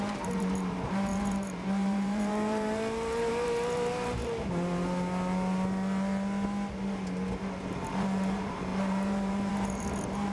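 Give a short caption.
Race Mazda MX-5's four-cylinder engine heard from inside the cabin, pulling hard on track. Its pitch climbs steadily and drops back sharply several times at gear changes.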